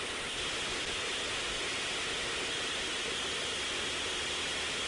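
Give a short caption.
Racing go-kart engine running steadily under way, picked up by an on-board camera and so loud that it comes through as a constant, distorted noise.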